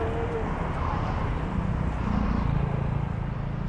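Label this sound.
traffic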